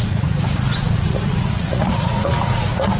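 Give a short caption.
Steady high-pitched drone of an insect chorus in tropical forest, over a constant low rumble, with scattered sharp clicks and rustles throughout.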